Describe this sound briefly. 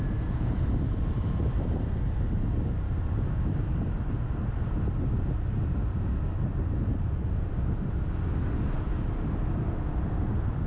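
Steady road traffic noise, with wind rumbling on the microphone.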